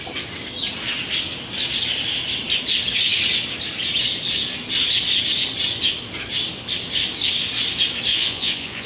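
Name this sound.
birds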